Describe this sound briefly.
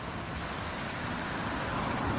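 Steady rush of a fast-flowing river spilling below a sluice gate.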